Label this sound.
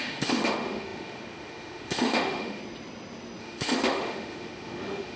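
cutting machine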